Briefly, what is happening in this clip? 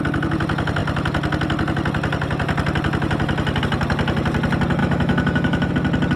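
Single-cylinder diesel engine of a two-wheel walking tractor running steadily with a fast, even beat while the tractor is stuck in deep mud with a loaded trailer.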